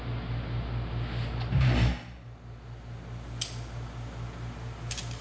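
Hand tools handled on the connecting-rod bolts of a VW crankshaft: a loud metal thump about one and a half seconds in, then two light sharp clicks, over a steady low hum.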